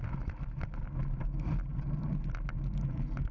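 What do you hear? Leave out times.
Scott Spark mountain bike riding down a dirt trail, heard from a camera mounted low on the bike: a steady loud rumble of tyres on the dirt and air rushing past, with frequent sharp clicks and rattles from the bike over the bumps.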